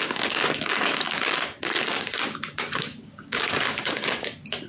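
Plastic makeup-sponge packet crinkling in the hands as it is turned over, in about four spells with short pauses between.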